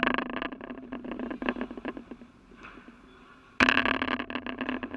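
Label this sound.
padel court wall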